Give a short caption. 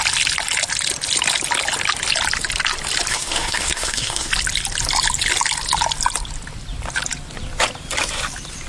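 Water trickling and pouring onto a gutted stingray as a hand rubs and washes the wet flesh, with many small wet clicks and splashes.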